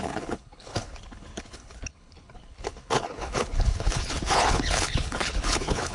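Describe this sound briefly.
Cardboard packaging and tape being cut and ripped open with a small pen-shaped tool: irregular scraping, tearing and sharp clicks.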